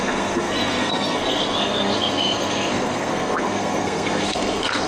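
Birds chirping over steady outdoor background noise, with a few faint short clicks and a sharper tap about four and a half seconds in.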